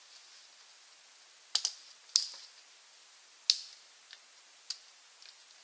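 Dry sticks being chopped and broken up for firewood with a blade: a series of sharp wooden cracks at uneven intervals, two close together about one and a half seconds in.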